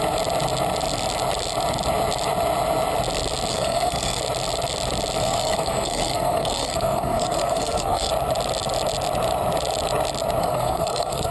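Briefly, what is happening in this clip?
Steady wind rush and tyre noise on an action camera's microphone, carried on a road bicycle riding at speed in a group.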